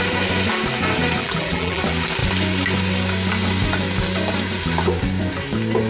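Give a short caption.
Chopped onions and carrots sizzling steadily as they sauté in a soup pot, with a few light clicks of stirring.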